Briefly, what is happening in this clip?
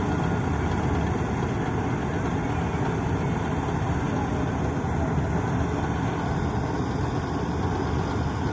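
Dasmesh 9100 self-propelled combine harvester at work cutting a crop, its diesel engine and threshing machinery giving a steady drone.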